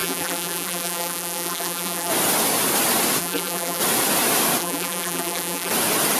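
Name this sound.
river rapids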